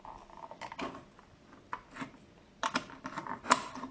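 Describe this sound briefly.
Small screwdriver prising at the slot of a plastic thermostat receiver case: irregular sharp plastic clicks and taps as the case clips are eased apart.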